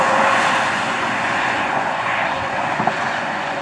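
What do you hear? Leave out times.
Road traffic noise as an ambulance and cars pass, swelling and fading, with a faint steady tone underneath.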